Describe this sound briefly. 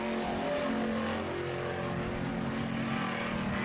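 Several hobby-class pickup race trucks' engines running hard on the track together, their overlapping engine notes steady with small rises and falls in pitch.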